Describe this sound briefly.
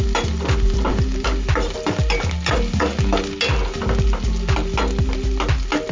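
Chopped garlic and onion sizzling in hot oil in a stainless steel pot while a utensil stirs them, clicking and scraping against the pot many times. This is the sauté stage of a tomato-sauce dish.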